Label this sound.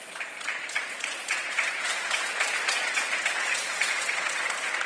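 applause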